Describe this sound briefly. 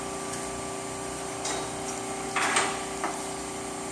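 Steel hoop rotisserie being rolled over by hand on its rollers with an Alfa Romeo Spider body shell in it: scattered sharp metal clanks and knocks, about a dozen.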